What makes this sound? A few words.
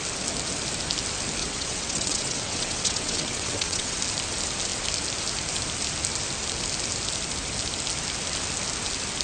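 rain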